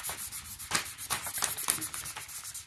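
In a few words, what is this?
marker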